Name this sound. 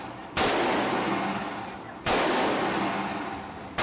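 rifle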